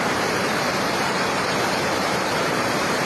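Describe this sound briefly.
Muddy floodwater of a rain-swollen hill stream rushing over stones and debris, a steady unbroken noise that starts just after the opening moment.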